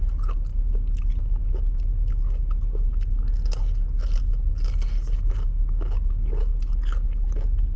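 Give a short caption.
Close-up eating sounds: a person biting and chewing crunchy raw cabbage and soft rice noodles, with scattered wet clicks and crunches, over a steady low hum.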